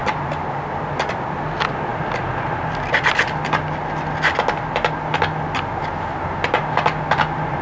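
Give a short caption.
Japanese quail dust-bathing in sand in a plastic tub: scratching and flicked sand grains ticking against the tub in irregular bursts of quick clicks and rustles, over a faint steady hum.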